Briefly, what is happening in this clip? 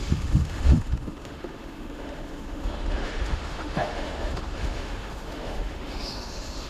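Mountain bike on Maxxis Forekaster and Aspen XC tyres being ridden along a muddy trail: a steady rush of tyre and wind noise.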